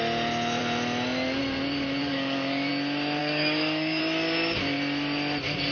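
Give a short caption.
Onboard sound of a Ginetta G50 race car's Ford 3.5-litre V6 under way.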